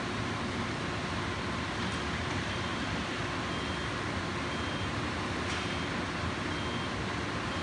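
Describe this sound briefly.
Steady, loud running noise of an industrial conveyor oven and its powered roller conveyor.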